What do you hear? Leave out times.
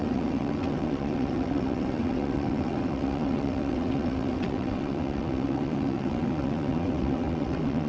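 Steady drone inside a Boeing 737 cockpit on the ground, the aircraft's running systems and air conditioning humming evenly.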